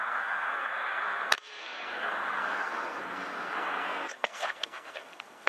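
A PCP air rifle fires once about a second in, a single sharp crack over a steady hiss of background noise. After the hiss stops suddenly, a few light clicks and taps follow.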